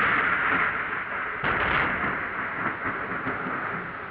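Thunder rolling over heavy rain: loudest at the start, with a sharp crack about one and a half seconds in, then slowly dying away.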